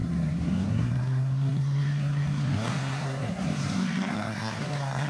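Formula Offroad buggy's 800–900 horsepower engine at full throttle on a steep sand hill-climb. The revs rise about half a second in, drop sharply and recover near the middle, and dip again about four and a half seconds in before picking up.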